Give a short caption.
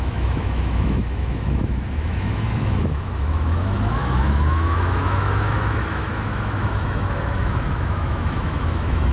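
Cars, including classic cars, driving slowly past with their engines running in a steady low rumble.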